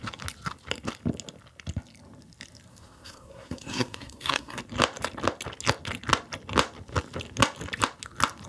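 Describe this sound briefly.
Close-miked chewing of sailfin sandfish roe, the firm eggs crunching and popping in rapid clicks.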